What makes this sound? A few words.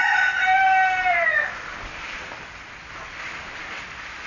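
rooster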